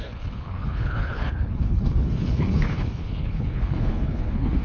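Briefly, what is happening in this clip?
Wind buffeting the action camera's microphone in flight under a tandem paraglider: a steady, low rumble of rushing air.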